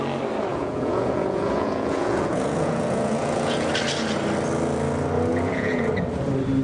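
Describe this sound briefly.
A Pontiac Trans Am and a Honda Civic hatchback revving repeatedly while staging for a drag race, their engine notes climbing and falling again and again.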